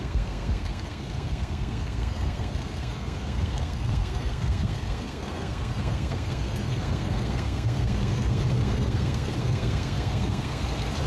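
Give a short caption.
Steady rain hiss under a thunderstorm, with rolling thunder rumbling low several times.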